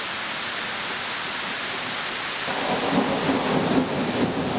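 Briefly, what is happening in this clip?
Heavy rain falling steadily, with rolling thunder.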